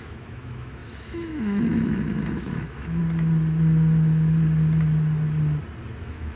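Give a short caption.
Computer mouse clicking now and then.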